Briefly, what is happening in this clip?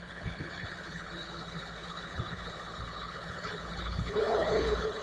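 Bobcat S570 skid steer loader's diesel engine running steadily.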